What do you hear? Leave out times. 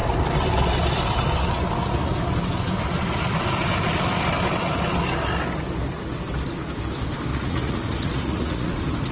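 Automatic tunnel car wash heard from inside the car's cabin: water and foam spraying onto the glass and body while the wash machinery runs, a steady loud rushing noise that swells louder several times.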